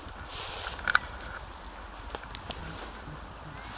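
Steady low wind rumble on the microphone, with the rustle of a paraglider harness's straps being handled: a short rustle about half a second in, a sharp buckle click just after a second, and a few lighter ticks after that.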